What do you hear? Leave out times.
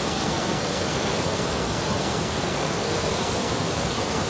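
Waterfall crashing into a churning pool of whitewater: a steady rush of falling water that does not change.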